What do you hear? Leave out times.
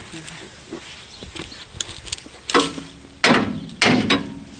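Hammer blows on the steel steering linkage of a 1996 Dodge Ram 1500's front axle, knocking to pop the tie rod, drag link and Panhard bar ball-joint studs loose.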